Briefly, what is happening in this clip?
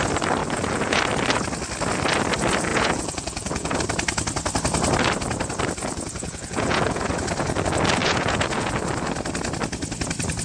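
Firefighting helicopter with a two-bladed main rotor hovering low overhead, its rotor beating in a rapid, steady chop.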